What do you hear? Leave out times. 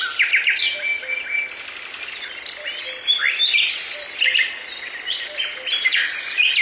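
Wild birds chirping and singing, several overlapping calls: short sharp chirps, whistled notes and a few buzzing trills.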